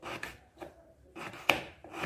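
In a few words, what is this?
food preparation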